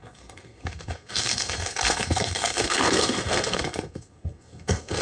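A Bowman baseball card pack's wrapper crinkling and tearing as it is ripped open by hand, loudest about three seconds in, with a shorter crinkle near the end.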